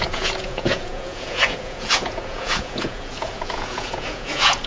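Soft rustles and light scuffs, a few short ones spread irregularly, from the camera operator moving and handling the camera inside a small camper van interior.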